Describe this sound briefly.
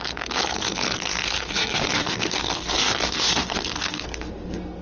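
Foil wrapper of a football trading card pack being torn open and crinkled by hand.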